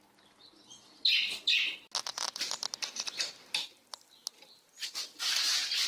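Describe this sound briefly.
Metal and plastic clicks, taps and scrapes from the tail light bracket and its fasteners being handled and started on a motorcycle's rear subframe.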